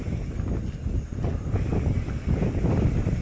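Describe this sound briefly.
Wind buffeting the microphone over the constant rattle and rumble of a mountain bike rolling fast down a rough dirt trail.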